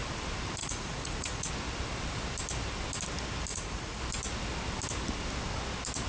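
Light clicks at a computer while editing, mostly in quick pairs, about a dozen at uneven intervals over low room tone.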